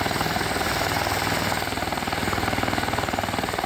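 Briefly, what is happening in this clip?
Airbus EC145 T2 helicopter's twin turbine engines and rotors running steadily on the ground, a constant high whine over a low pulsing rumble.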